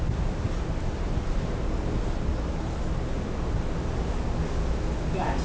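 Wind blowing over the microphone on an open ship's deck at sea: a steady rushing noise with an uneven low rumble.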